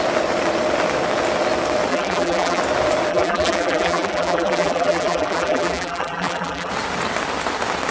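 Pouches of food warming in a wide pan of simmering water: a steady hiss with a faint steady tone that stops about six seconds in.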